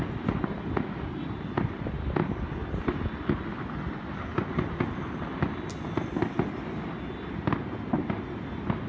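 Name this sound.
fireworks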